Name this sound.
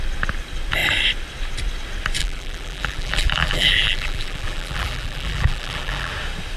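fish splashing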